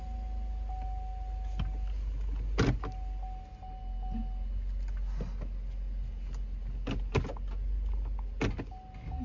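Cabin of a 2011 Cadillac SRX with the engine idling as a low steady rumble, while a thin steady tone comes and goes. Sharp clunks come about two and a half seconds in, twice near the middle and once near the end, as the brake pedal is pressed and the transmission is shifted into drive and reverse to test a newly fitted brake master cylinder.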